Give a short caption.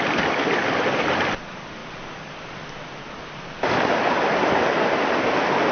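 Forest stream ambience: songbirds chirping over running water.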